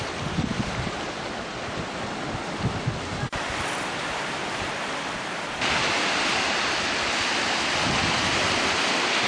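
Sea surf washing and breaking over rocks and a pebbly shore, with gusts of wind buffeting the microphone. The surf turns louder and hissier from about five and a half seconds in.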